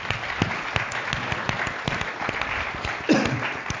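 Audience applauding, a steady patter of many hand claps. A little over three seconds in there is one brief louder sound that falls in pitch.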